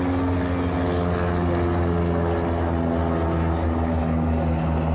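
Motorboat engine droning steadily at close range, its pitch sinking slowly.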